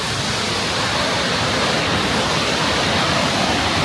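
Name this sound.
waterfall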